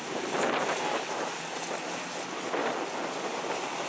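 A pack of dirt-track racing trucks running around the oval, their engines blending into one loud steady drone that swells and fades as trucks pass by.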